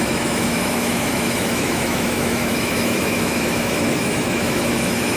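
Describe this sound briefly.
Large Waldrich Siegen heavy-duty roll lathe running, turning a big steel roll with the tool cutting chips: a steady machine noise with a constant high whine.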